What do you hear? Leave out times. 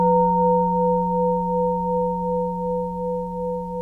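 A Tibetan singing bowl ringing out after a single strike: a low hum with a few higher overtones, one of them wavering in an even pulse, all fading slowly.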